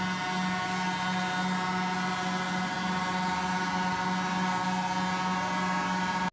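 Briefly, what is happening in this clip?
Track-drying trucks running slowly along a wet race track: a loud, steady mechanical drone with a high whine over it.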